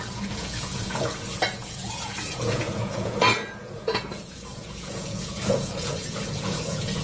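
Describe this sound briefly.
Kitchen tap running steadily into a sink while dishes are scrubbed and rinsed under it, with scattered clinks and clatters of the dishes.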